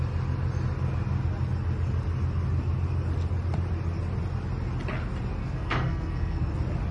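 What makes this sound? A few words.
machine hum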